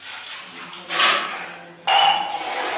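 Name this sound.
clatter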